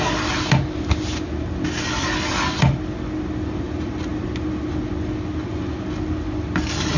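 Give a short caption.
Plastic squeegee dragged across the wet epoxy pore-fill coat on a guitar back.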